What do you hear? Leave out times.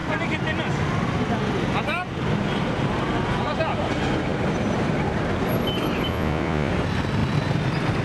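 Busy city street ambience: a steady din of traffic and a crowd's voices.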